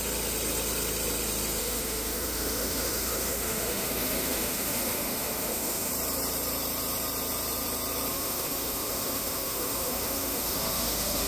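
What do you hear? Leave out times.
Portable band sawmill's engine running steadily.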